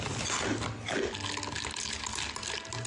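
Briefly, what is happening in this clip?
Foil snack bag of Nongshim Po-Stick potato sticks crinkling as a hand rummages inside it, with scattered sharp crackles.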